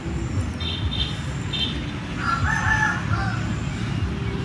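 A rooster crows once near the middle, a call about a second long. It is preceded by a few short, high chirps.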